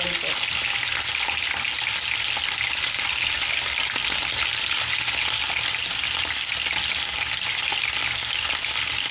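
Chicken wings sizzling as they pan-fry in hot oil, a steady hiss with dense crackling pops, at the browning stage before they are simmered.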